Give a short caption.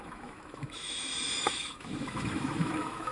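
Scuba regulator breathing underwater.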